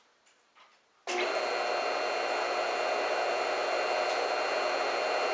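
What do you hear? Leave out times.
Hayward 2 hp pool pump motor running with a high-pitched whine from its worn bearings, the motor running hot.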